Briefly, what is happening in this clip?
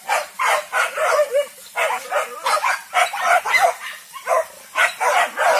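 A pack of hunting dogs barking and baying continuously at a wild boar, many barks and yelps overlapping with no break.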